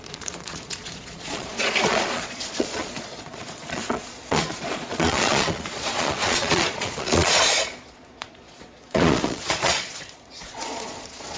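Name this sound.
plastic packaging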